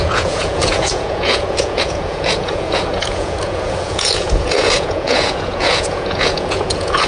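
A person chewing crunchy raw bitter gourd (pare) close to the microphone: irregular crisp crunches, loudest in a cluster about halfway through.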